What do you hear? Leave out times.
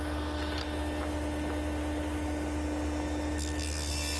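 Table saw running with a stacked dado head cutter, cutting a quarter-inch by half-inch rabbet along wooden door stiles and rails fed past a featherboard: a steady motor hum under the noise of the cut.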